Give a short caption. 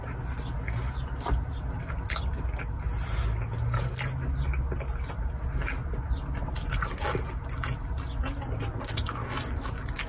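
A person chewing and biting pizza crust close to the microphone, with many small mouth clicks.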